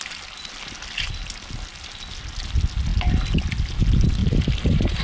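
Wind buffeting the microphone as a low, uneven rumble that grows louder about three seconds in, with scattered light clicks.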